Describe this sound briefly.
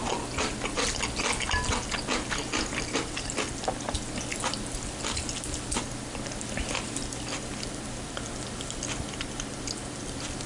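A person eating curry ramen noodles up close.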